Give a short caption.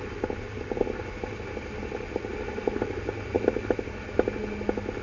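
Steady rush of wind over a camera microphone in paraglider flight, with scattered, irregular clicks.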